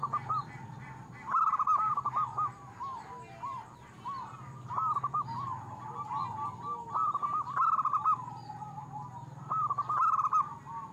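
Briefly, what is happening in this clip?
Zebra dove (perkutut) singing steadily.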